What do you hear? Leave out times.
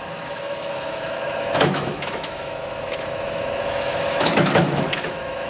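Mechanical press bending aluminum furniture-handle blanks over a curved die: a steady motor hum that swells between strokes.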